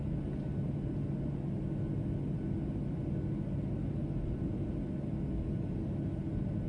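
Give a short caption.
Jet airliner taxiing, heard from inside the cabin: the engines at low taxi power make a steady rumble with a low hum whose pitch shifts slightly over time.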